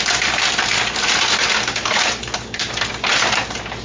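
A plastic bag of ground flaxseed crinkling and rustling as it is handled and scooped from, in a quick run of clicks with louder bursts about two seconds and three and a half seconds in.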